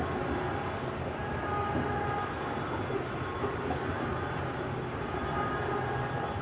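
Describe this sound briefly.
Carousel running: a steady mechanical rumble from the turning platform and its drive, with faint held tones coming and going over it.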